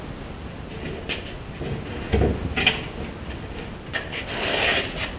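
Scattered light clicks and knocks of tools and clamps being handled at a workbench vise, with a dull thump about two and a half seconds in and a brief rustle shortly before the end.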